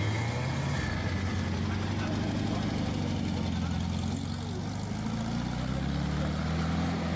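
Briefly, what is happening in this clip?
Tuned cars accelerating away one after another, their engines revving up through the gears in a series of rising pitch sweeps over a steady engine noise.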